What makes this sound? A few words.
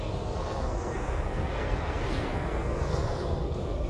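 jet airliner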